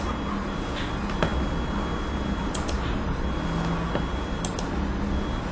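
Computer mouse button clicks, mostly a quick press-and-release pair each time, three times over a few seconds with a lone softer tick between, over faint room hum.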